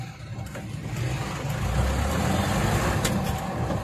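Truck engine heard from inside the cab, growing louder from about a second in as the truck pulls away and gathers speed on a dirt road.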